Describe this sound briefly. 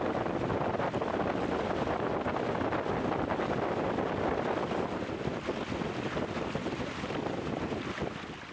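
Wind buffeting the microphone of a camera mounted on a Weta trimaran under sail, with water rushing past the hulls.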